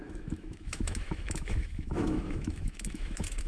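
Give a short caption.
Mountain bike rolling over a dry dirt singletrack: tyres crunching on dirt and loose stones, with frequent clicks and rattles from the bike and a low rumble from the bumps.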